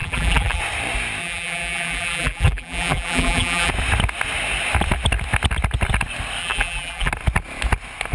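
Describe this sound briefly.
Off-road motorcycle engine revving up and down as it is ridden over a dirt track, heavily buffeted by wind on the microphone, with frequent knocks from the bumps.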